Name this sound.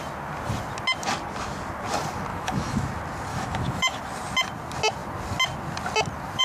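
metal detector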